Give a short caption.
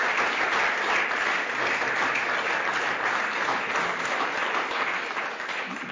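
Audience applauding.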